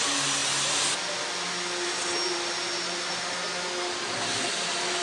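Steady whir of workshop machinery, with a high hiss that drops away a little over half a second in.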